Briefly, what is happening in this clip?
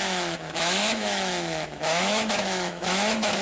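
Tuned Peugeot's engine and exhaust being revved over and over while the car stands still.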